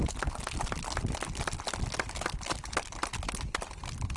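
A crowd of schoolchildren and adults applauding: a dense patter of many hand claps that thins out near the end.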